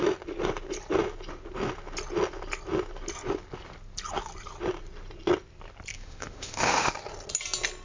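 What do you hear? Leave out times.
Biting and chewing of packed shaved ice.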